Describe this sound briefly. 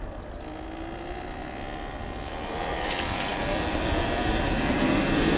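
Talaria Sting R electric dirt bike accelerating.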